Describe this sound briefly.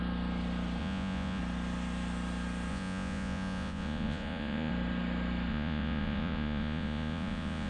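Engine of a commercial stand-on mower running steadily at working speed while mowing, with brief small dips in level.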